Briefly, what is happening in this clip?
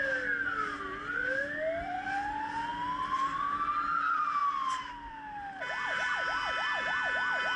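A fire truck's siren, heard from inside the cab while the truck is under way on an emergency response.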